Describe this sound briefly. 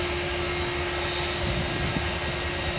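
Union Pacific diesel-electric locomotives, among them an SD70ACe, rolling past at a crawl with their engines running in a steady low drone. Four short sharp noises cut in over the drone in the first two-thirds.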